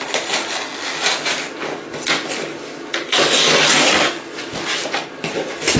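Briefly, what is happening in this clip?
Chris Reeve Sebenza folding knife slicing through packing tape on a cardboard box, with the cardboard scraping and rustling in several bursts and a few sharp clicks.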